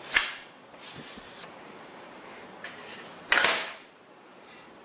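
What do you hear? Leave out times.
A metal scraper pushed across a thin layer of set chocolate on a worktop, lifting it into curls: a few short scraping strokes.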